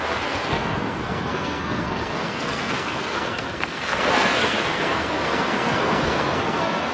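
Sea water washing and wind buffeting the microphone, a steady rushing that swells briefly about four and a half seconds in.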